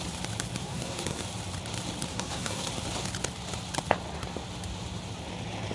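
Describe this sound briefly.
Consumer ground fountain firework (Color Shock) spraying sparks.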